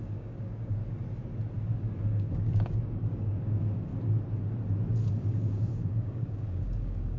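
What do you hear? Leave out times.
Car driving on the road: a steady low rumble of engine and road noise.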